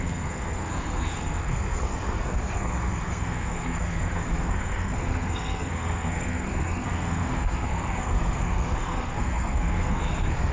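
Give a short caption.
Steady high-pitched insect trilling over a low rumble of wind on the microphone, with a few brief faint knocks.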